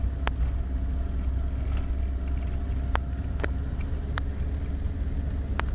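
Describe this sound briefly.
Car engine running and low road rumble heard from inside a moving car, with a steady hum and scattered light clicks.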